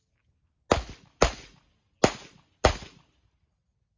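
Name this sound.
pistol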